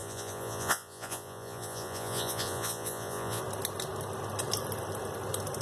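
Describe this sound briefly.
Hot cooking oil sizzling and crackling in a stainless-steel frying pan as beef fritters are lifted out, a steady hiss with many small pops.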